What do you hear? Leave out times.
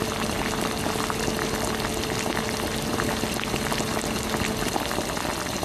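Creamy chicken stew simmering: a steady bubbling hiss full of small pops.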